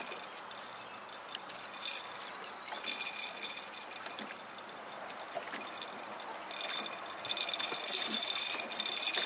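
Fishing reel being cranked, a fast clicking rattle that comes in short spells and then a longer, louder spell about six and a half seconds in, as a snagged catfish is reeled in on a bait rod.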